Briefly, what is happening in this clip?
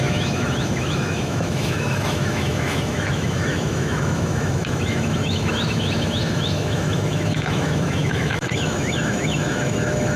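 Outdoor birdsong of rapid, repeated short chirps over a steady high-pitched whine.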